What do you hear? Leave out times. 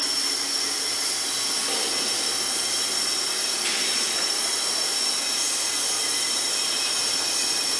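Gun drill machine and its coolant and chip-filtering equipment running: a steady machine hum with a constant high-pitched whine over it.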